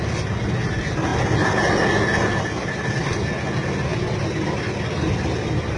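Fishing boat's engine running steadily with a low hum.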